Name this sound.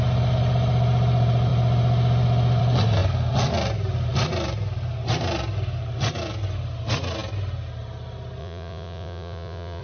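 V8 engine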